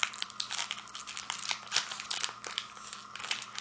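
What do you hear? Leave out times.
Foil-lined plastic wrapper of a single Oreo Thins cookie pack crinkling as it is handled by hand and torn open at its crimped end.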